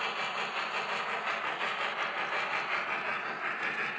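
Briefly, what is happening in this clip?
Lionel VisionLine Niagara 4-8-4 O-gauge model steam locomotive and its passenger cars running along the layout track with a steady rolling, clattering sound.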